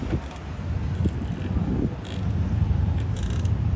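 Outdoor street-side ambience: a steady low rumble with faint, indistinct voices and a few light clicks.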